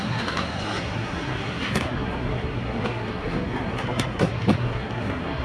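Steady low rumble of idling vehicle engines and traffic, with a few sharp clicks and knocks scattered through it. The loudest are two close together about four seconds in.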